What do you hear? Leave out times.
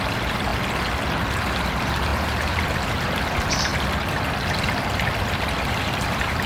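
Water of a small artificial backyard stream trickling and pouring steadily, with a few brief high bird chirps now and then.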